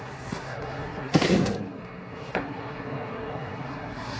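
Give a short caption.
Trash being shifted around inside a steel dumpster with a grabber tool.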